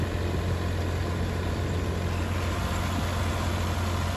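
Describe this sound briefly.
Massey Ferguson 135 tractor engine running while the tractor is driven along.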